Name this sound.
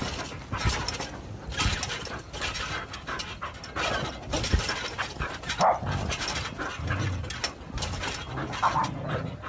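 dog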